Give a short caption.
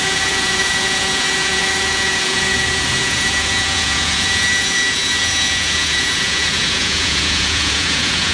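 Steady running of a log-sawing machine.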